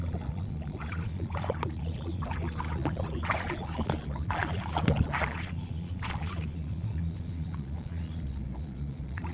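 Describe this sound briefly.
Shallow floodwater splashing and dripping in short, irregular bursts as a thin current net (gill net) is drawn up out of a flooded paddy field and someone wades in the water. A steady low rumble runs underneath.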